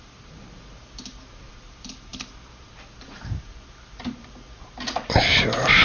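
A few faint, sparse clicks from working the computer, then a person's voice starting about five seconds in, much louder than the clicks.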